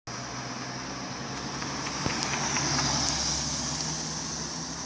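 Road traffic: a car going past, its engine and tyre noise growing louder to a peak about three seconds in and then easing off, over a steady low engine hum.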